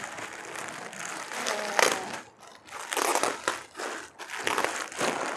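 Clear plastic garment bag crinkling as it is handled and opened, in irregular bursts, the loudest about two seconds in.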